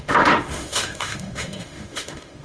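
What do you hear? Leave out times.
Knife work on a roasted asado carcass on a plastic cutting board: scraping, cutting and ribs being pulled apart.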